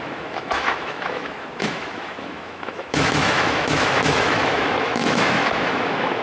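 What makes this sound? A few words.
fireworks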